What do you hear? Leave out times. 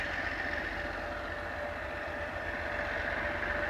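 Diesel locomotive engine running at low power as it slowly approaches hauling a train of tank wagons, growing gradually louder.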